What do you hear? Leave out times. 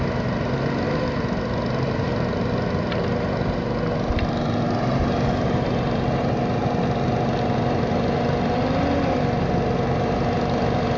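Hovercraft engine and ducted fan running steadily as the craft travels over the water.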